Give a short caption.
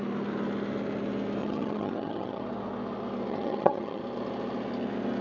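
Woodmaster thickness planer running steadily while black walnut boards are fed through its cutterhead: a constant motor whine with the hiss of cutting.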